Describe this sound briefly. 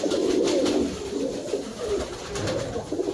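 Several Alföldi-Körösi tumbler pigeons cooing continuously, their calls overlapping, with a few short rustling noises in between.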